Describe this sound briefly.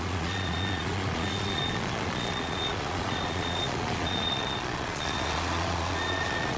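Heavy earthmoving machinery's diesel engine running, its pitch shifting a few times with changing load.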